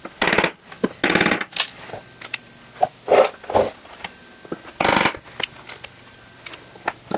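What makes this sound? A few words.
metal parts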